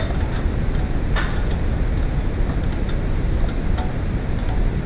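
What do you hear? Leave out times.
Light metallic clicks and ticks of combination wrenches on a rear brake caliper's bolts, over a steady low rumble.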